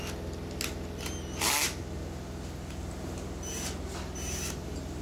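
A wood auger bit being fitted into a cordless drill's keyless chuck by hand: a few clicks, then a short loud scrape about one and a half seconds in and fainter rasps later as the chuck is twisted. All of it sits over a steady low hum.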